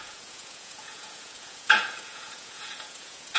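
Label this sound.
click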